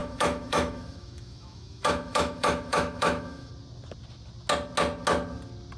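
Hammer tapping a reverse-threaded screw extractor (easy out) into a hole drilled in a broken bolt, to make it bite. The metal-on-metal taps come in three quick runs, about three a second, and each rings briefly.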